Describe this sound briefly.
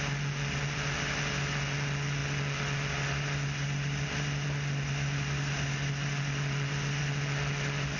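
Wolf Pitts Pro aerobatic biplane's piston engine and propeller running hard with a steady drone, heard from a camera on the wing with a dense rush of wind over the microphone.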